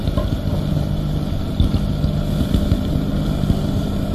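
Steady low electrical hum with faint background noise and a few soft knocks.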